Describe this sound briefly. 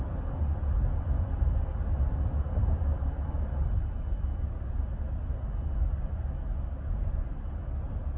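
Steady road and tyre noise with a low rumble inside the cabin of a 2018 Honda Pilot cruising at about 50 mph.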